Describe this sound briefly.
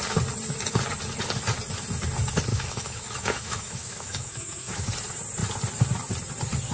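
Hooves of a herd of Thomson's gazelles running over dry, bare ground: a rapid, irregular patter of many hoofbeats, over a steady high hiss.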